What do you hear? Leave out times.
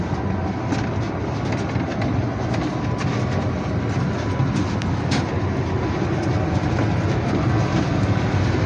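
Steady low rumble and hum inside a passenger railcar.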